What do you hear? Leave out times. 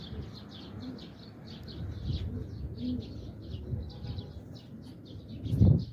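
Domestic pigeons flapping their wings.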